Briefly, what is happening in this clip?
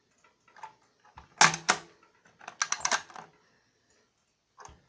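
Plastic clicking and clacking from a Crocodile Dentist toy handled by hand, its teeth pressed down and its jaw worked. Quick runs of small clicks, with about half a dozen louder clacks spread through.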